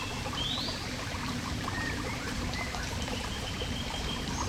Unkel, Landstrasse - kleiner Waldbach, little creek in the wood
07.05.2009 geplätscher eines kleinen waldbaches, vögel, flugzeug, auto / little creek in the wood, birds, a plane, a car
Unkel, Germany, 7 May